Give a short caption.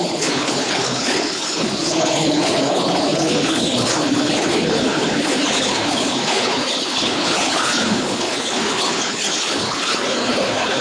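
Electric radio-controlled short-course cars racing on an indoor track.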